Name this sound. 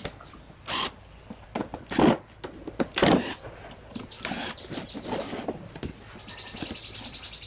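cordless drill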